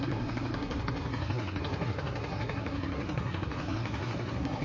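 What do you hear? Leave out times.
A boat's engine running steadily, heard from on board: an even drone with one constant tone that does not change in speed.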